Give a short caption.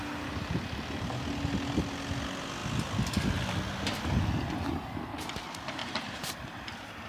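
Distant Class 47 diesel locomotive with a Sulzer twelve-cylinder engine, running with a steady hum as the train approaches. Wind buffets the microphone in gusts.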